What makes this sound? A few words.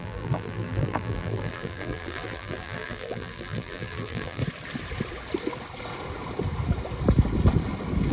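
running water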